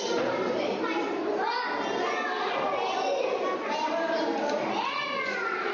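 A crowd of children talking and shouting over one another, loud and without a break, with high calls rising above the chatter.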